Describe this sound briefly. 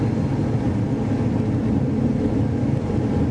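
Tram running noise.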